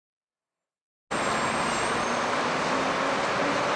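Total silence, then a little over a second in, steady street noise with passing traffic cuts in abruptly.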